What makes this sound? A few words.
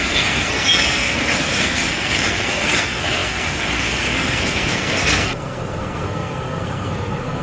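diesel locomotive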